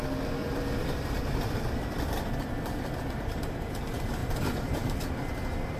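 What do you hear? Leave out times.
Scania DC9 five-cylinder diesel of a Scania K280UD double-decker bus running hard under load, heard from inside the upper deck, a steady heavy drone with scattered clicks and rattles.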